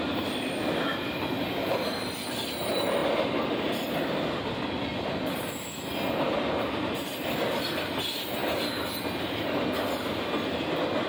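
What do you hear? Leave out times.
Intermodal freight train's container cars passing at speed.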